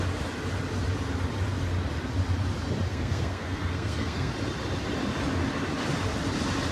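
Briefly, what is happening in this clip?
Double-stack intermodal well cars rolling past on the main line.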